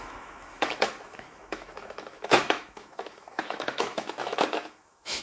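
Plastic game miniatures handled and set down on a table: a string of irregular light taps and clicks, the loudest about two and a half seconds in.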